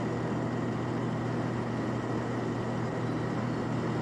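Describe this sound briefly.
Steady drone of a diesel engine running at a constant pitch and level, with an even hum of outdoor noise over it.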